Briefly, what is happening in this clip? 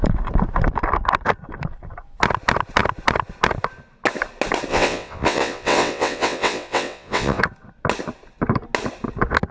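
Gunfire from an FB Mini-Beryl carbine: many sharp shots in quick, irregular strings, each with a short ringing tail.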